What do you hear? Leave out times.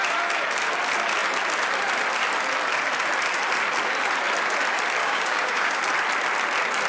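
A large audience giving a standing ovation: many people clapping in steady, dense applause.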